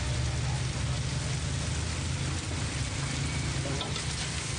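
Steady sizzle of food frying in hot oil, with a low steady rumble underneath.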